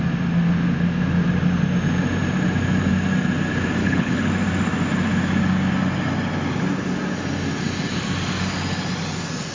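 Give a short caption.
Diesel train running.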